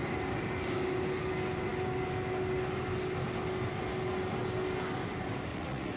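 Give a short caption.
A train running past with a rumble and a steady whine.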